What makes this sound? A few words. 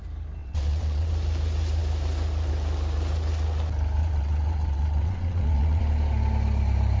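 forklift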